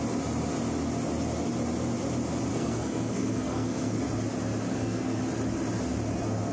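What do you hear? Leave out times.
Wheat thresher running at full work: a loud, steady mechanical drone with a deep engine hum underneath.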